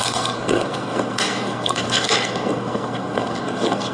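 Crisp tortilla chip bitten off with a burst of sharp crunches, then chewed, with single loud crunches about a second and two seconds in.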